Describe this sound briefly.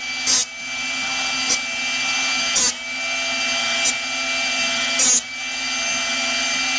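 Drill Doctor 350X drill bit sharpener's motor running steadily with a whine. About a dozen short, loud grinding bursts come at uneven intervals as the chucked drill bit is turned against the diamond grinding wheel.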